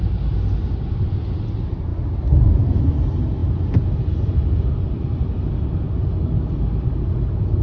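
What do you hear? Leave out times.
Steady road and engine rumble inside the cabin of a car driving on a wet, snowy highway.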